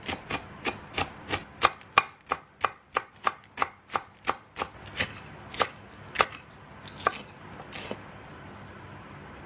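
Kitchen knife slicing a Korean green onion (daepa) into rounds on a wooden cutting board: steady chops about three a second, thinning to a few scattered ones after about six seconds.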